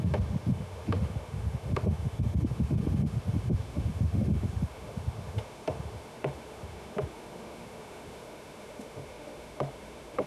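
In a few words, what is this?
pop-it toy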